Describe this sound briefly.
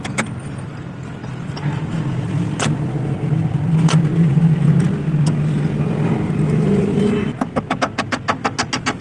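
Metal clinks and taps of hand tools on the shaft and housing of a Massey Ferguson 135 tractor's opened rear transmission, over a low steady hum.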